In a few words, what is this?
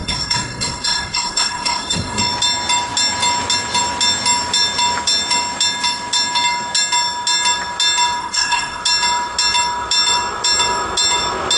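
crossing bell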